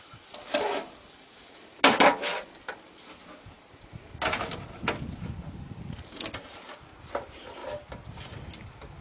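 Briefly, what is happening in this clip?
A wooden board knocking and scraping against a stainless steel stock pot as lobsters are pushed down into boiling water: a series of irregular clunks and scrapes.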